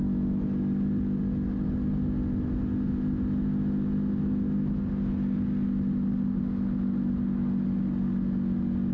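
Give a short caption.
2022 Ducati Hypermotard 950 SP's L-twin engine running steadily while being ridden, over a low rush of wind noise.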